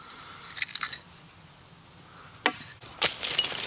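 Hand digging tools working into soil: a few faint clicks, then two sharp knocks about two and a half and three seconds in, followed by scraping and crumbling of dirt.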